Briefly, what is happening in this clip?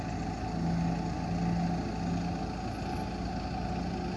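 A vehicle engine running steadily at low revs, a continuous hum.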